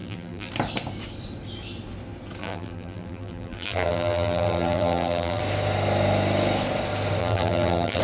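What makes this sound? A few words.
pressure washer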